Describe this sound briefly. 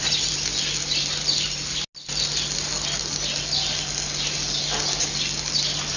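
Pork burger patty sizzling over a charcoal fire, its fat crackling and spitting, with a steady low hum underneath.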